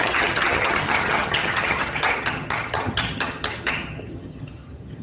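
Audience applauding, the clapping thinning to a few scattered claps and fading away near the end.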